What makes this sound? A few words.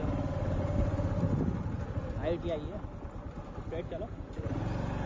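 motorcycle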